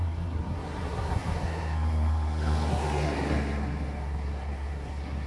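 A car passing by on the road: its engine and tyre noise swells to a peak about halfway through, then fades, over a steady low rumble.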